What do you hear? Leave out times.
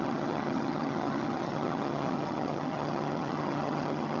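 Steady jet airliner cabin noise at cruise altitude: the even, unchanging rush of the engines and the air streaming past the fuselage, heard from inside the cabin.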